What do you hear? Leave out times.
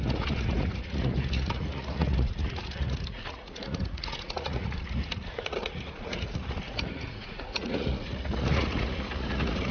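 Wind buffeting the microphone of a handlebar-mounted camera on a cross-country mountain bike ridden fast along a dirt singletrack, with the tyres and frame rattling over bumps in the trail.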